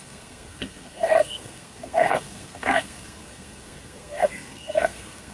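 Palette knife scraping and dabbing acrylic paint onto stretched canvas: a series of about six short, faint strokes.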